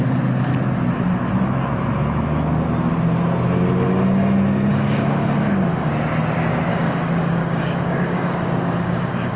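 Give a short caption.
Road traffic at an intersection.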